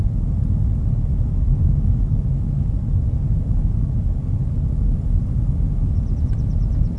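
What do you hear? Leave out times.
Steady low rumble of a car on the move, heard from inside the cabin: engine and road noise, even throughout.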